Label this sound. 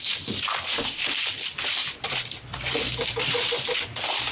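plastic wrap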